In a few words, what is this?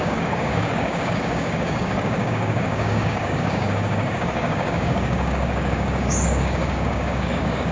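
background noise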